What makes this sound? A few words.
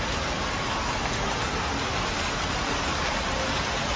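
noise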